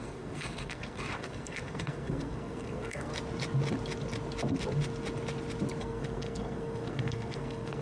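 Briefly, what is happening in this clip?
Wooden chopsticks clicking and scraping against a paper bowl while stirring and picking up poke-bowl food, with faint chewing: many small, irregular taps, quiet overall.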